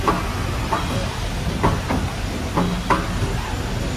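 Automatic aluminium window four-corner assembly machine and its belt conveyor running: a steady mechanical hiss broken by five sharp clacks at uneven intervals, the loudest near the end.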